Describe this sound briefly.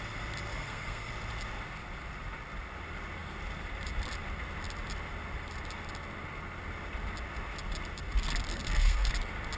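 Wind rushing over the microphone of a camera on a bicycle ridden at speed, with steady low road rumble.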